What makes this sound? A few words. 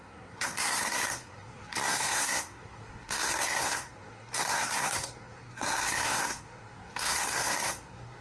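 MIG welder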